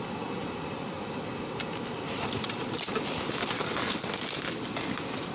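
Steady low hiss with scattered faint ticks, more frequent from about two seconds in.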